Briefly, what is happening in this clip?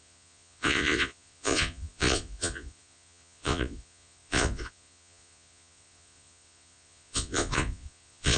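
Computer keyboard keystrokes in short clusters of a few keys each, with silent gaps between, as shortcuts and code edits are typed.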